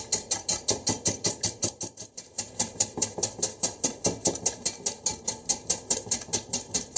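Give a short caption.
Wire whisk beating eggs and milk in a glass bowl.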